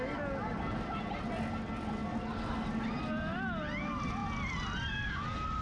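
Steady low rumble of a spinning amusement-park ride's machinery, with riders' voices crying out in rising and falling shrieks from about halfway through.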